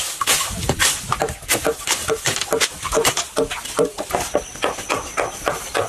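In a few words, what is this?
hand tools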